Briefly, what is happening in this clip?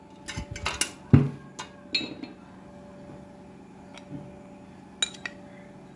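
A metal spoon clinking and tapping against a stainless steel pressure-cooker pot and small spice bowls as spices are added over chicken: about fifteen sharp, irregular clinks.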